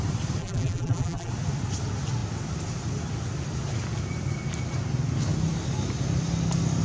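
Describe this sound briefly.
Steady low rumble of background noise.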